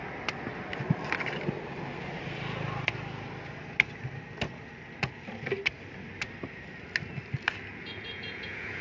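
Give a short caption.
A large knife chopping the husks of palmyra (sugar palm) fruits on a wooden table.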